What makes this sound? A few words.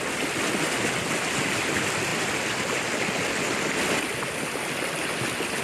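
river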